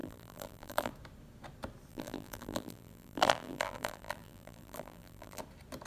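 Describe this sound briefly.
Irregular small clicks, taps and scrapes of a small screwdriver and fingers working screws out of an HP laptop's plastic base, with a few sharper clicks among them.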